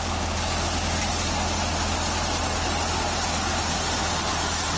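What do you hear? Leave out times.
Tractor-driven Jangid threshing machine running steadily while dry crop is fed in, powered off the power take-off of a Mahindra 475 DI diesel tractor: a strong constant low hum with a dense, even whir over it.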